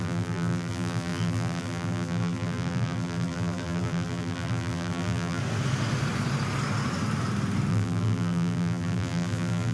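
Steady road traffic passing close by: trucks and a motorbike driving past, with a continuous low engine rumble and tyre noise.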